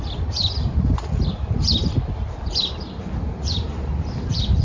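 A songbird calling over and over: a short, high, falling note repeated about once a second. Underneath runs an uneven low rumble.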